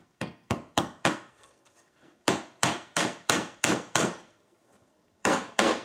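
A hammer tapping small nails into the softwood pieces of a birdhouse kit. There are three runs of quick strikes, about three a second, each with a short ring.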